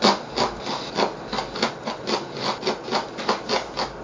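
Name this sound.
chewing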